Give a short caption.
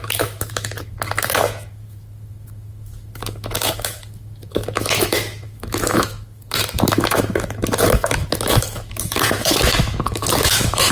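Homemade slime being squeezed, stretched and pressed by hand, giving wet crackling and popping in bursts.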